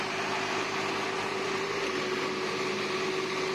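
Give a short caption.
Tractor diesel engine running hard and steady under load while its rear tyre spins and slips on the road.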